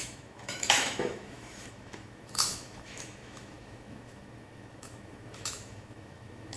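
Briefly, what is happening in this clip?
Scattered light clicks and knocks of small objects being handled.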